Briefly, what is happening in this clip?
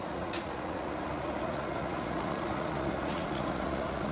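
Fire engine's diesel engine running steadily and growing slightly louder, with a few sharp pops from the burning SUV.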